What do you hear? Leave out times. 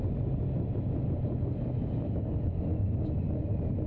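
A Class 14 diesel-hydraulic locomotive's engine running steadily under power, heard loud from inside its cab, mixed with the rumble of the moving train.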